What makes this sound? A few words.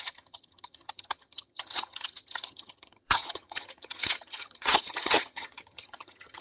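foil wrapper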